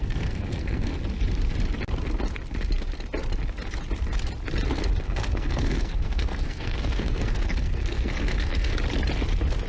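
Wind buffeting the microphone of a handlebar-mounted camera on a mountain bike descending a dirt singletrack, a constant low rumble, with frequent sharp knocks and rattles from the bike going over bumps.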